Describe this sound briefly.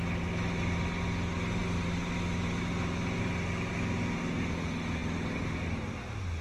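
EbbTide 2400 deck boat's engine running steadily at cruising speed, with water rushing past the hull.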